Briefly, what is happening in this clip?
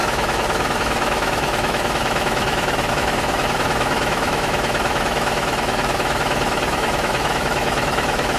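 Steady, rapid engine-like knocking clatter, unchanging in level, as of a diesel truck engine running.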